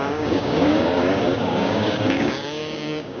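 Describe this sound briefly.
Several enduro dirt bikes revving hard together as they spin their rear wheels in snow, with engine pitch rising and falling as the riders work the throttle.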